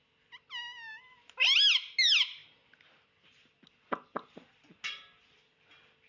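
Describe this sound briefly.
Parakeet giving a series of shrill, high-pitched squawking calls.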